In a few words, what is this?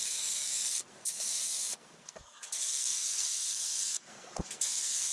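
TIG welder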